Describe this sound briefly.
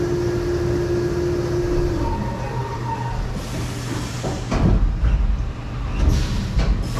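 Haas VF2 SS CNC vertical mill running.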